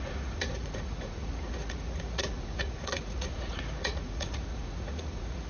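Light, irregular metallic clicks of a lock pick working the pin stacks of a brass half Euro cylinder held under tension, a dozen or so scattered ticks as the pins are set.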